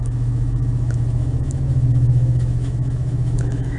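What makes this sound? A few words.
rumble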